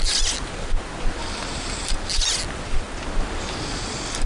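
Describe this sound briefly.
Fly line swishing through the rod guides and the angler's fingers during casting and stripping: several short zipping swishes, with a few low handling thumps.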